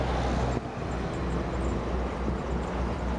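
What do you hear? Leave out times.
Heavy diesel trucks passing close by in road traffic, their engines running with a steady low drone.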